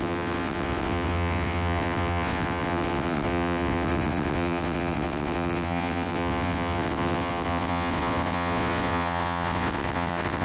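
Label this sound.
car engine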